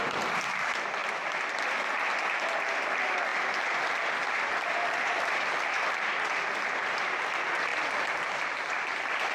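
Many people applauding together, a dense, steady clapping.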